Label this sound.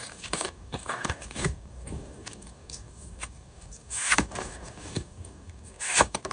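playing cards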